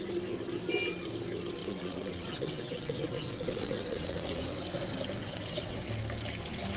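Water running from a tap into a jug, the filling sound rising slowly in pitch as the jug fills.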